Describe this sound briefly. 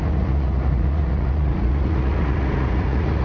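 Engine and road noise heard from inside a moving road vehicle: a steady low drone.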